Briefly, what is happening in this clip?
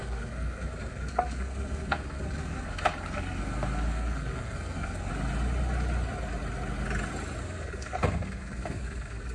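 Heavy diesel construction machinery running steadily.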